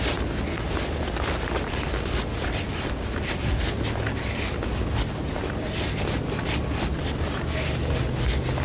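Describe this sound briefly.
Knife blade shaving thin curls down a wooden stick to make a feather stick: a run of short, faint scraping strokes at an irregular pace.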